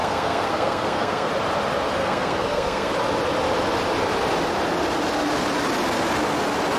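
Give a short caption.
DB class 112 electric locomotive pulling a double-deck regional train out of the station and passing close by. Its running and the wheels on the rails make a steady noise.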